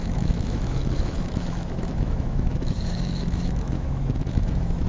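A fishing boat's outboard motor running steadily at trolling speed, a constant low hum with a wash of noise over it. A brief higher-pitched whir comes in about three seconds in.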